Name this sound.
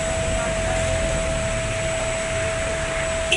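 motor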